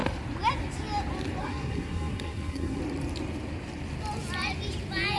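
Children's voices: short, high-pitched calls and chatter near the start and again near the end, over a steady low outdoor rumble.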